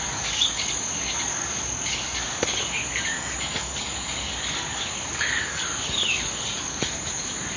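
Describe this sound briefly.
A faint outdoor chorus of insects, likely crickets, trilling in a steady high band, with short bird chirps scattered throughout over a low background hiss.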